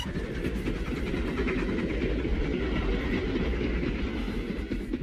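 Small electric kiddie train ride rolling along its oval track, a steady low rumble from its motor and wheels.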